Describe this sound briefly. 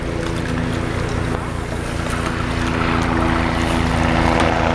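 A jet aircraft passing overhead.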